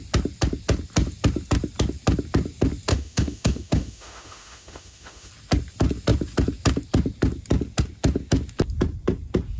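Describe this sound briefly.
Roasted coffee beans in a deerskin bag being pounded on a wooden stump to crush them.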